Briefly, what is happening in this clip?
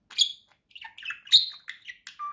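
Pet budgerigars chattering: quick high chirps and scratchy squawks in dense runs, broken by short pauses.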